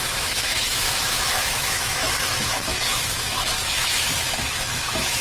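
Pork tenderloin strips searing in hot oil in a wok over high heat: a steady sizzle that swells as the meat is stirred with a metal spoon, with light scrapes of the spoon against the pan.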